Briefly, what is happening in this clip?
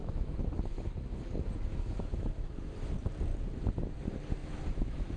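City traffic heard from inside a moving taxi: a steady low rumble of the car and road.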